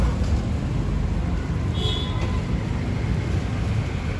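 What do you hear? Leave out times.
Steady low rumble of outdoor street background noise.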